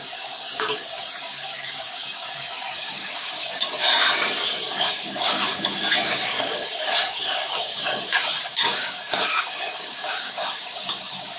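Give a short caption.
A utensil stirring and scraping in a pan of frying red Malabar spinach berries, with a light sizzle and scattered clicks against the pan.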